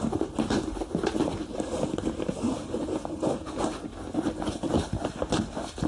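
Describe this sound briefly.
Shoe polishing: a continuous run of rubbing strokes on leather shoes, scattered with small clicks and taps.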